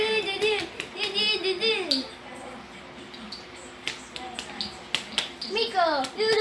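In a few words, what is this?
child voice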